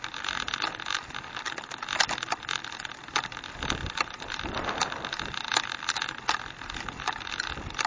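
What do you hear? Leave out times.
Handcycle rolling along a rough road, its chain and frame rattling with a constant run of small clicks over the steady rumble of the tyres.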